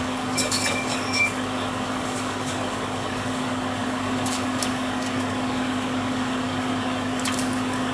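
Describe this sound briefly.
Steady whir of a kitchen fan with a constant low hum, and a few light clicks as cooking chopsticks turn pieces of salmon on a wire grill rack.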